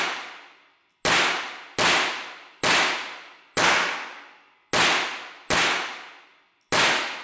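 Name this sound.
rifle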